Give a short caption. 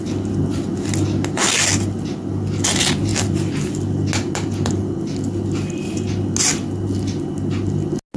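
A spoon scraping and pressing wet orange-peel paste through a steel mesh strainer, giving short, irregular rasping scrapes over a steady low hum.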